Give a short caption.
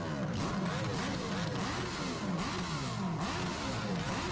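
Several off-road vehicle engines revving up and down in quick, overlapping blips.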